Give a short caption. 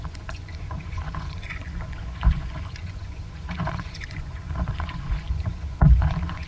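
Kayak being paddled on calm water: paddle strokes and dripping splashes over a steady low rumble, with several sharp hard knocks on the kayak's hull scattered through.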